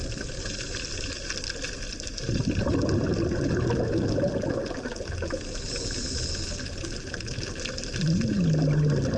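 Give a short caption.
Scuba diver breathing through a regulator, heard underwater.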